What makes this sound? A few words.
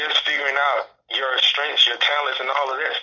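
voice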